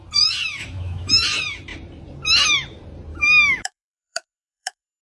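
Very young kitten mewing: five high-pitched mews, each about half a second long and about a second apart. After them come short sharp clicks, about two a second.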